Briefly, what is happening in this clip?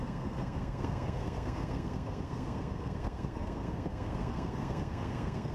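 Motorcycle cruising at steady road speed, its engine running under heavy wind noise on the microphone.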